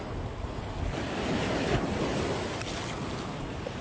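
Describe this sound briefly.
Sea waves breaking and washing against a rocky shore.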